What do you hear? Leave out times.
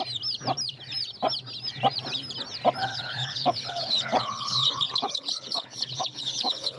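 A brood of young chicks peeping nonstop in rapid, high-pitched cheeps, with lower clucking from the older birds among them. Frequent sharp clicks of beaks pecking at the concrete feed trough.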